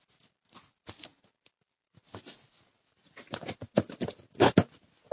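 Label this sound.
device handling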